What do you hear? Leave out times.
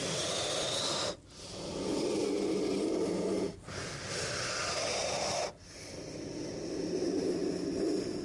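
King cobra hissing.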